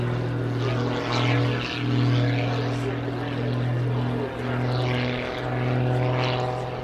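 Pitts S-2S Special aerobatic biplane's propeller engine running at a steady, high-power drone, with brief dips a few times as the aircraft climbs vertically and tumbles.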